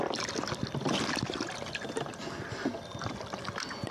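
Water splashing and sloshing around a plastic sit-on-top kayak as a grey seal hauls itself onto the bow. Irregular knocks and scrapes against the hull come through, busiest about a second in.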